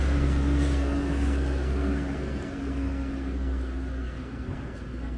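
A motor vehicle's engine running close by: a low rumble with a steady hum that slowly drops in pitch and fades over the last few seconds, as of a vehicle passing and moving away.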